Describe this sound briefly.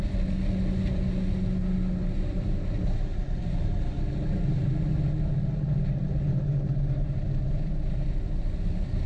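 Moving-vehicle travel noise: a heavy, steady wind rumble on the camera microphone, with an engine hum that slowly rises and falls in pitch.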